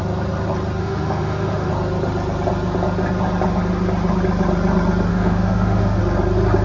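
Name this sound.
car engine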